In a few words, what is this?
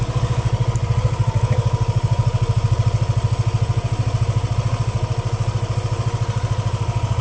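scooter engine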